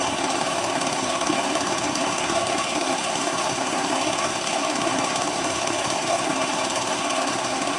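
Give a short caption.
Film projector running steadily, the even mechanical whirr of its motor and film transport.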